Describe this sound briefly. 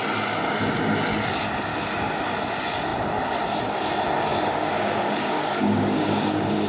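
De Havilland Canada Dash 8-300's twin Pratt & Whitney Canada PW123 turboprops running at taxi power, a steady propeller drone and turbine whine as the aircraft taxis.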